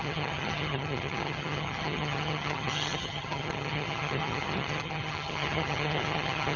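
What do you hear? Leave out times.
Steady wind rush and road noise on the microphone of a camera mounted on a road bike riding at speed.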